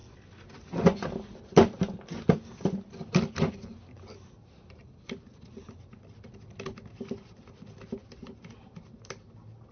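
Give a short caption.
Small clicks and knocks of hands handling the plastic and metal parts of a car tyre air compressor and a screwdriver working out the screws of its plastic housing.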